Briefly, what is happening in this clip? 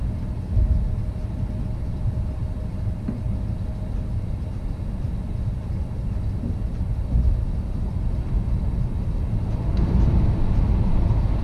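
NSB Class 69 electric multiple unit running along the track with a steady low rumble.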